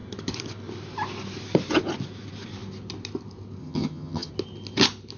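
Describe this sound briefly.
Packing tape being cut and peeled off a cardboard shipping box. Irregular tearing rasps and rustles come with many sharp clicks and knocks from the cardboard being handled.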